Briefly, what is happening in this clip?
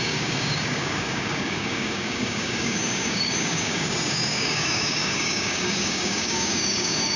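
Frecciarossa high-speed train running past on the rails, a steady rolling rumble of wheels and carriages.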